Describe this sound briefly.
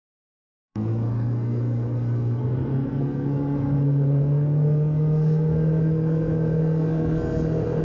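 Boat engine running under way.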